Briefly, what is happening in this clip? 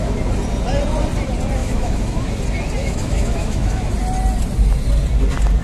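Busy street-market ambience heard from inside a car: background chatter of many voices with traffic noise.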